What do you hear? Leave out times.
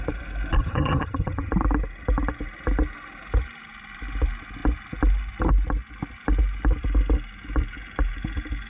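Muffled underwater sound from a GoPro in its dive housing: an irregular low rumble full of knocks and clicks.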